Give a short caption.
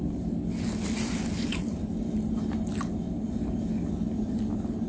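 Someone chewing dry cornstarch close to the microphone: scattered crunchy clicks, with two sharper ones standing out, over a steady low hum.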